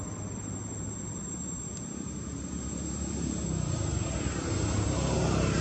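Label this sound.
engine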